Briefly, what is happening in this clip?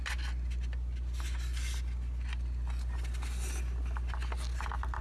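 Hands handling a SATA cable, an SSD and the drive-bay cover of an Akai MPC Live.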